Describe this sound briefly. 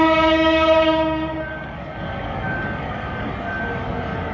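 G22 diesel-electric locomotive's horn blast.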